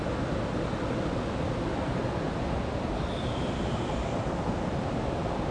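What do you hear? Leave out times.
Mountain stream water rushing, a steady, even noise with no breaks.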